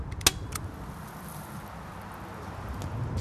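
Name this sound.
click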